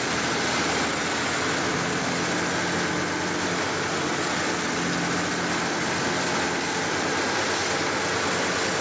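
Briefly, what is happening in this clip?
Tour boat's engine running steadily at speed, with wind and rushing water over it as the boat moves through choppy sea.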